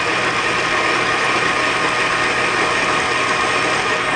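Electric tilt-head stand mixer running at a steady speed, its motor giving a constant whine as the beater mixes crepe batter in a stainless steel bowl.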